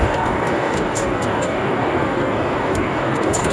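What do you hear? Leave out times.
Steady outdoor wind noise.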